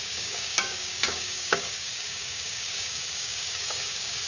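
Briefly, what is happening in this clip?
Chicken liver, onions and peppers sizzling steadily in a hot metal wok just after soy sauce is poured in, while a spatula stirs them and now and then clicks and scrapes against the pan.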